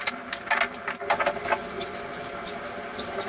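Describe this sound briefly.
Scattered clicks, knocks and rustles of cleaning up: a cloth being handled and wire pet cages and plastic carriers being moved, over a faint steady hum.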